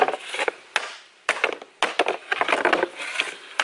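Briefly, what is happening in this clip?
Bamboo being split and worked by hand: quick runs of sharp cracks and knocks that stop and start in bursts.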